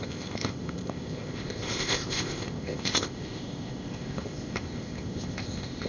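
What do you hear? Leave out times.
Two people biting into and chewing fast food close to the microphone, a burger and french fries, with scattered short, sharp crunches.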